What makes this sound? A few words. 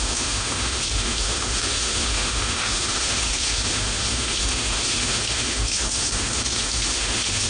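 water tap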